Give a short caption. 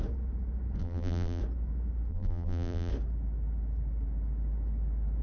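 A 1971 Dodge Challenger convertible's low, steady road and engine rumble while cruising, with wind noise.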